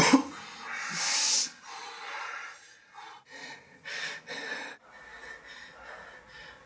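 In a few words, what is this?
coughing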